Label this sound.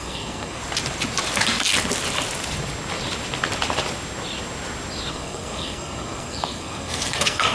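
water spray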